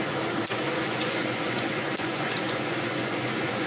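Chopsticks stirring dried egg noodles loosening in a bowl of hot water: a steady wet swishing, with a sharp click about a second in and a softer one about two seconds in as the chopsticks strike the bowl.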